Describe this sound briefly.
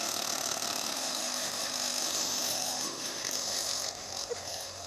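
Small petrol engine of a gas-powered ice auger running at high speed.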